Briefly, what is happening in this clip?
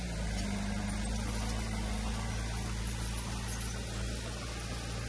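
Diesel engine of heavy earthmoving equipment running steadily.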